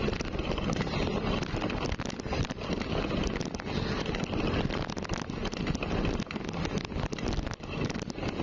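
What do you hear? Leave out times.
Wind buffeting the microphone, mixed with the road noise of a bicycle climbing a steep, cracked concrete road; a dense, steady rumble with constant crackle.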